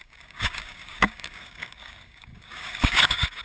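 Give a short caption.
Handling noise from a small camera being moved by hand.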